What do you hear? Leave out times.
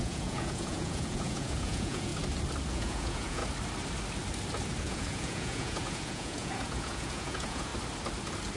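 Heavy rain and hail pouring down in a thunderstorm, a dense steady hiss with scattered ticks of hailstones.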